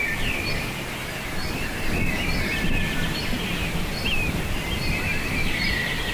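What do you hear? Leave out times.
Forest birds in chorus: several songbirds singing and chirping over one another.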